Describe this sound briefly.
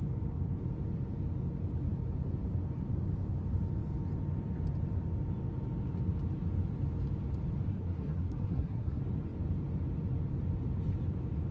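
Jet airliner cabin noise in flight: a steady, unbroken rumble of engines and airflow, with a constant hum on top.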